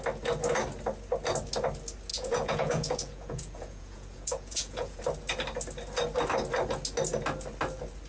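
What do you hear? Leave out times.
A metal wrench clicking and clanking against a brass valve and pipe fitting of a solar water heater's plumbing, in irregular bursts of sharp knocks as it is fitted and strained on the valve over and over. The old valve is stuck too stiff to turn.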